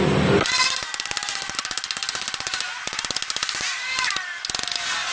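Two sharp chops of a golok machete into a mango tree trunk, about half a second apart. They are followed by a fast run of faint, even clicking with small chirps.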